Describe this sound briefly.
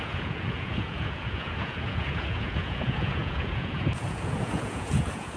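Small sea waves washing against the rocks of a stone breakwater, with wind buffeting the microphone.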